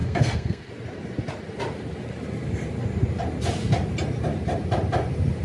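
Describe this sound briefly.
Light metallic clinks and scrapes of a flat steel bar set and shifted across a steel wheel rim, over steady workshop noise.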